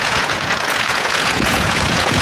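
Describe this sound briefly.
Rain pattering on a clear plastic umbrella held overhead: a dense crackle of small drop hits over a steady hiss of rain.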